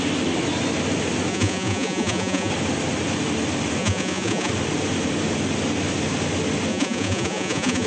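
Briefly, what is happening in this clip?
Rice mill machinery running with a steady, loud mechanical din and a low hum.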